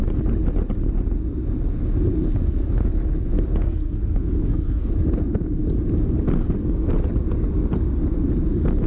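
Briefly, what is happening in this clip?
Motorcycle running steadily at cruising speed, with heavy wind noise buffeting the microphone.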